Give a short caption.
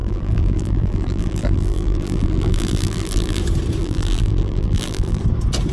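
Chewing and the rustle of a paper burger wrapper as a cheeseburger is bitten and eaten, over a steady low rumble of car cabin noise.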